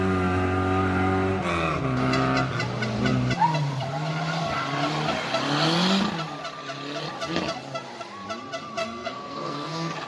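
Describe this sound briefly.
Historic rally cars at full effort on a gravel stage: engines revving hard and dropping back through gear changes.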